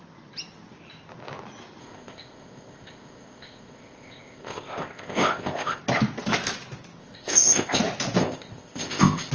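A dog moving about: first near quiet with a single click about half a second in, then from halfway through a run of quick, irregular scuffling and scrabbling noises.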